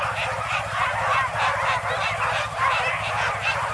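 Many sled dogs yelping and howling at once in a dense, continuous chorus, with a steady low hum underneath.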